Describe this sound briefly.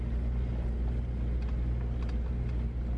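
Toyota truck's engine droning steadily, heard from inside the cab as it drives slowly over a stony riverbed.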